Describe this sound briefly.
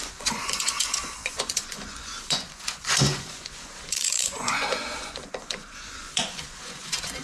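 Hand ratchet clicking in repeated short runs, with metal clinks of tools against steel, as bolts are worked at the flywheel hub of a Deutz DX90 tractor.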